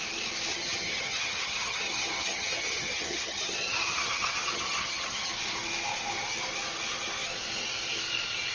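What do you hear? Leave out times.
Electric toothbrush humming steadily as it brushes the molars, with a scratchy scrubbing noise over the hum.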